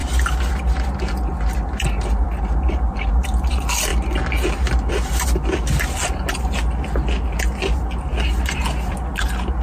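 A person chewing a crisp battered onion ring, with irregular small crunches.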